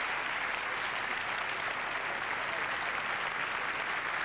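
Large auditorium audience applauding steadily: a dense, even clapping that holds without a break.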